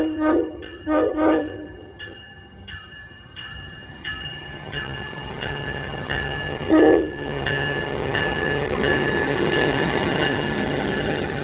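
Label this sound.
train horn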